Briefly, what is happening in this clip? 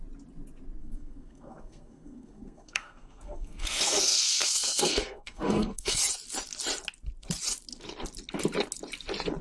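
Close-miked wet mouth sounds of a person slurping and chewing spicy stir-fried noodles.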